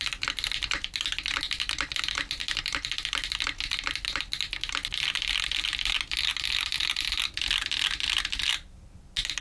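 Typing on a Keycult No. 2/65 mechanical keyboard with an aluminium plate, GMK keycaps and Zenclack Turbulence hyper-tactile switches: a fast, even stream of keystroke clacks. Typing stops for about half a second near the end, then resumes.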